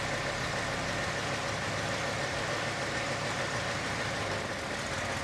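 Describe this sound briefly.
1964 Mercury Montclair's Ford FE V8 running steadily, with a few brief clicks.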